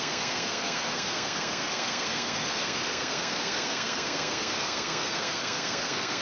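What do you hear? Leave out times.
Waterfall cascading down a steep rock face: a steady, loud rush of falling water.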